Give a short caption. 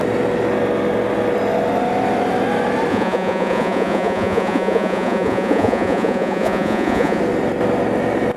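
LS XG3140H compact tractor's diesel engine running steadily as the loader digs and the tractor drives off.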